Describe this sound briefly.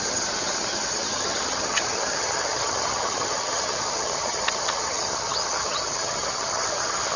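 Steady high-pitched chorus of insects.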